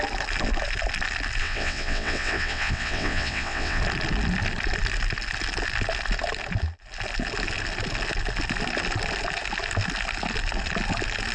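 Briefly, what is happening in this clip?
Muffled water noise recorded underwater: gurgling and sloshing with low surges, cutting off abruptly several times.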